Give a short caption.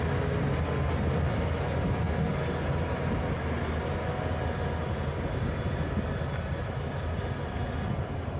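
Diesel engine of heavy earthmoving machinery running under load, a steady low drone.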